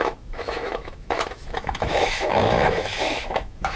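Plastic Makita vacuum floor brush handled and put down on a metal workbench: scraping and rustling, with a knock a little over a second in and another near the end.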